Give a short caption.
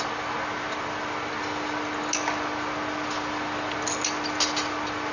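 Thin glass, about half a millimetre thick, being snapped off with pliers and dropped into a cardboard box.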